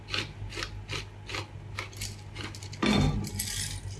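Hand-twisted pepper mill grinding peppercorns, a steady run of ratcheting clicks about four a second. About three seconds in, a louder scraping clatter as a steel frying pan is lifted off the gas hob's grate.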